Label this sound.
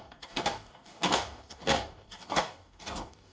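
wood carving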